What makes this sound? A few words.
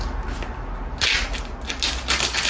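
plastic packaging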